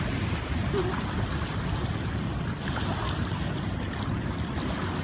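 Small surf waves washing steadily over a shallow sandy beach, with a low rumble of wind on the microphone.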